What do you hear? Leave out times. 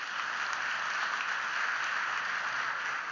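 Audience applauding. A few scattered claps come first.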